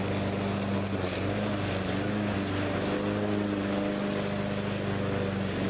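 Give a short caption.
Troy-Bilt TB360 walk-behind lawn mower running steadily as it is pushed across the lawn bagging leaves.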